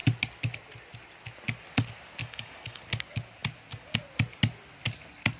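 A quick, irregular run of sharp taps and knocks, like a small hard object being banged against a surface, at times about four a second.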